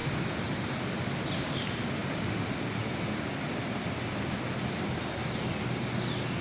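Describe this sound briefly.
Steady hiss of rain falling over a flooded street, even and unchanging, with a few faint short high chirps scattered through it.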